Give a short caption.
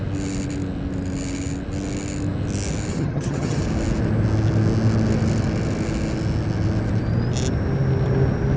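Onboard sound of an RC model airplane's electric motor droning steadily in flight, with wind rushing past the airframe.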